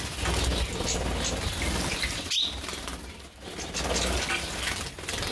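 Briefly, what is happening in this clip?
Small finches and a canary bathing in a shallow water tray: wings fluttering and splashing in short bouts.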